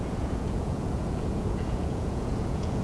Berlin: Vermessungspunkt Maybachufer / Bürknerstraße - Klangvermessung Kreuzkölln ::: 03.11.2011 ::: 02:25